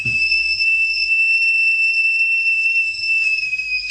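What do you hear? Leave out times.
Stovetop kettle whistling.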